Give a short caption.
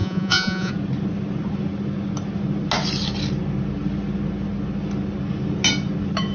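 Metal wire whisk beating muffin batter in a glass bowl: a continuous run of fast light ticks and scraping.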